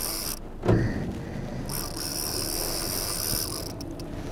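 Shimano conventional fishing reel being cranked, its gears whirring and clicking in two spells, with a knock of handling about a second in.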